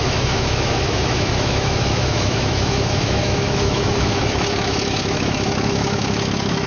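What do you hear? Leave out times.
ČKD class 751 diesel-electric locomotive passing at speed while hauling a freight train of hopper wagons, its turbocharged K6S310DR diesel engine running with a steady, loud drone over the noise of the train rolling on the track.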